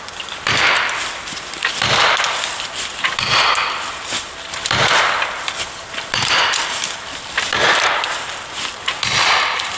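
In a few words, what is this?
felling wedge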